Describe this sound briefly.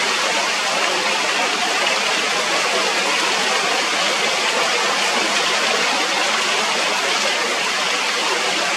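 Heavy rain pouring down steadily, an even hiss with no breaks.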